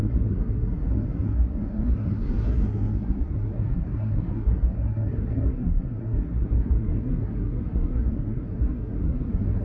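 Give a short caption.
Steady low rumble of a car driving on a highway, road and engine noise together.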